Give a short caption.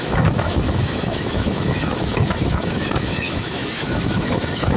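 Passenger train running at speed, heard from an open coach doorway.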